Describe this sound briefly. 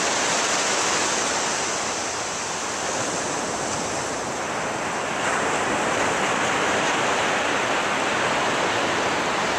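Ocean surf washing onto a beach at night: a steady rush of breaking waves that swells and ebbs.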